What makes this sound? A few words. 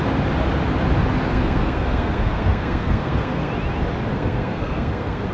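jet engine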